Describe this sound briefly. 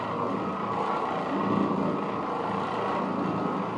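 Oreck Orbiter orbital floor machine running with a steady motor hum while its bonnet pad works over carpet.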